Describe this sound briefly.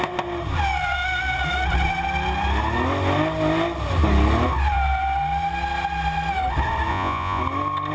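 Toyota Supra drift car's 2JZ straight-six engine revving up and down over and over as it slides through corners, with tyres skidding and squealing.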